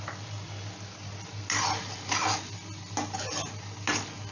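A spatula stirring and scraping thick pea-and-tomato gravy around a metal kadai, in about half a dozen quick scraping strokes that begin about one and a half seconds in.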